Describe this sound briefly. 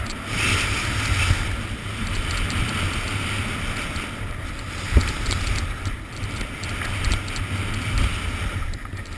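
Skis scraping and carving through soft, chopped spring snow over small moguls, with wind rumbling on the microphone and a few sharp knocks from the bumps.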